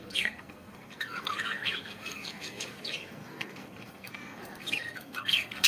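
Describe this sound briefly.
Budgerigars chattering: a continual warble of short chirps and squawks.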